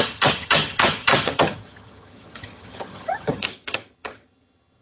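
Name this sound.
tool strikes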